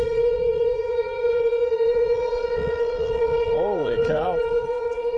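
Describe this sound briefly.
A steady whining tone with several overtones holds at one pitch throughout, over a low rumbling noise.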